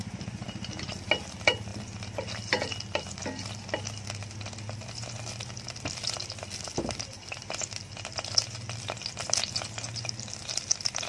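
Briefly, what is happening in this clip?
Whole spices (cinnamon sticks, cloves, star anise, cardamom and black peppercorns) frying in hot oil in a stainless steel pot, with scattered crackles and a spatula stirring against the metal.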